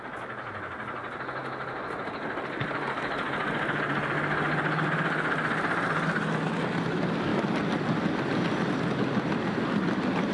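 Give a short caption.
Gauge 3 model train running on its rails close by: a steady rolling rumble and rattle of wheels on track.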